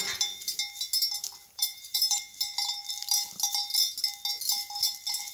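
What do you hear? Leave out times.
A metal goat bell clanking on and off as a goat moves its head while grazing, with short pauses.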